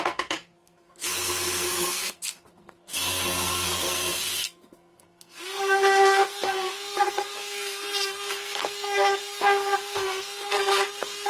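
A few sharp knocks, then a drill press running in two short stretches, each cut off abruptly. From about five and a half seconds in, a random orbital sander runs with a steady hum, wavering in loudness as it works along the edge of a plywood piece.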